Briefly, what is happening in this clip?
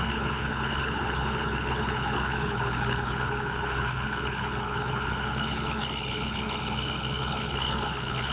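Kangro crawler tractor's engine running steadily under load as it works a flooded rice paddy.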